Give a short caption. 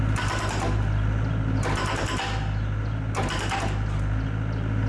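Diesel engine of a Doosan DX55W wheeled excavator running steadily as the arm and hydraulic breaker are moved into place over concrete slabs. About ten short, sharp noises come at irregular intervals, most of them in the first two-thirds.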